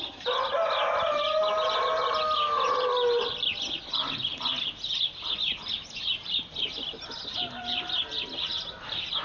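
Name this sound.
rooster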